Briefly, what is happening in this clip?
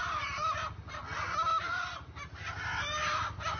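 Many village chickens calling from their cages, with clucking and roosters crowing overlapping throughout.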